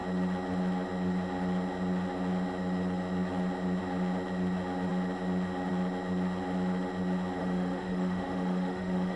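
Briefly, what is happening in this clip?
Four Multistar 2212 920kv brushless motors spinning 10x4.5 props on a 450-size quadcopter in flight, heard through a camera mounted on the frame: a loud, steady buzzing hum that wavers slightly as the motor speeds adjust.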